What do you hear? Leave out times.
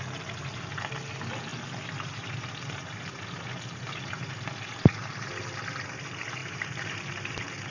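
Whole fish frying in hot oil in a pan, a steady sizzle with dense small crackles.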